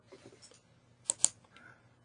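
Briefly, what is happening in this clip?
Clicking at a computer as the software is worked: several sharp clicks, most in close pairs, in three groups over a faint low hum.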